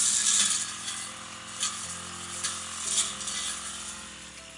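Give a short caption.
Two-stroke brush cutter running with a heavy rectangular steel blade, slashing through tall grass with crackling hits, the engine note shifting up and down as it works.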